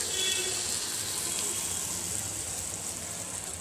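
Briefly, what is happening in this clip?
Kolai dal (urad dal) fritter batter frying in hot oil in a kadai.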